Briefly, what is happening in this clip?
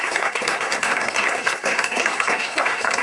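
Audience applauding.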